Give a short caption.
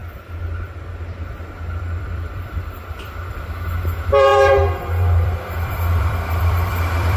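Diesel express train approaching and running through the station without stopping.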